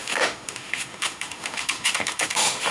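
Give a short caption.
Cardboard box inserts and a plastic bag rustling, crinkling and scraping in irregular bursts as they are handled and pulled apart.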